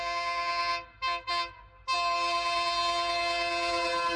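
Locomotive horn: one long blast, two short toots, then a second long blast, each a steady chord of several tones.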